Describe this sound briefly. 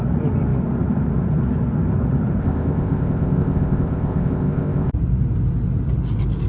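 Steady airliner cabin noise.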